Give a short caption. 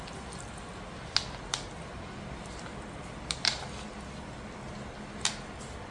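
A spoon stirring and tossing a wet, chunky food mix in a plastic takeaway bowl. Soft squishing runs throughout, broken by about half a dozen short clicks of the spoon against the bowl.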